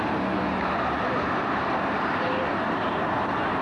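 Steady outdoor background noise with no distinct events, a continuous even rush on the camcorder microphone high above a town with roads and car parks.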